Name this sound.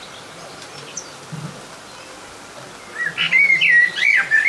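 bird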